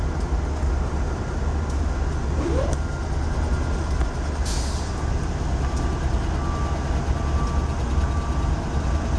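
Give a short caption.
Diesel-electric freight locomotives idling in a rail yard: a steady, deep engine rumble.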